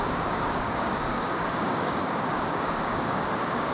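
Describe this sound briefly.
Steady rush of river water pouring over a low rock ledge.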